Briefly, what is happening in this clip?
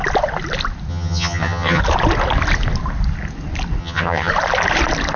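Kayak paddle strokes: the blade dipping into and pulling through lake water.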